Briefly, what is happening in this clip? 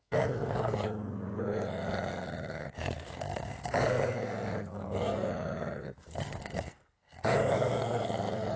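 Large dog growling, low and throaty, in long stretches broken by a few short pauses.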